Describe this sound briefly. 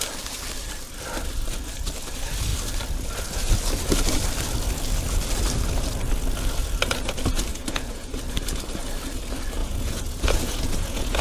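Mountain bike being ridden over a wet, rough forest trail, picked up by an action camera on the bike or rider: a low wind rumble on the microphone, with the bike's chain and frame rattling and clicking over the bumps.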